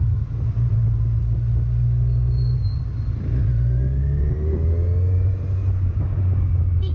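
Kawasaki Z1000 motorcycle's inline-four engine running on the road, a steady low drone that drops in pitch about halfway through.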